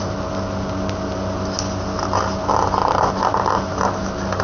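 Pages of a picture book being handled and turned: scratchy paper rustling with a few light taps from about one and a half to three and a half seconds in, over a steady background hum.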